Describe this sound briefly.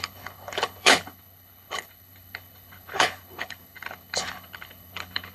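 Light plastic clicks and snaps as fingers work the battery compartment cover latch on the underside of a WPL D12 1:10 RC truck. The latch won't lock.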